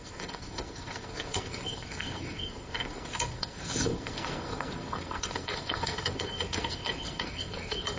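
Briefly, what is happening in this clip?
Ratchet clicking and small metal clinks as bolts are run through a yoke puller plate into a differential pinion yoke, many quick clicks with a few louder knocks.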